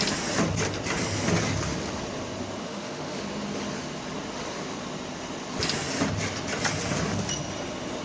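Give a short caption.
Vertical form-fill-seal packing machine running with a steady mechanical hum.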